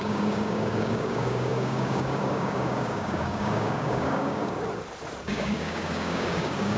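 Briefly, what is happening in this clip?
Jeep Wrangler Unlimited's engine running at low revs, its pitch shifting up and down, while its Treadwright Guard Dog mud tyres churn through a muddy puddle with steady splashing and sloshing water.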